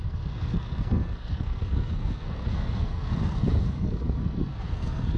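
Nuclear-powered icebreaker Taymyr pushing through sea ice: a steady low rumble with irregular cracks and crunches of ice breaking against the hull.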